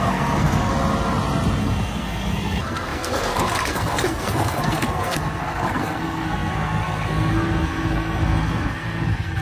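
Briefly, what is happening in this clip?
Farm tractor's diesel engine running steadily under load while working the ground.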